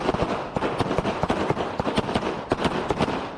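Pistol gunfire from a firing line of several shooters: sharp overlapping shots, about five a second, with a brief pause near the end before the firing picks up again.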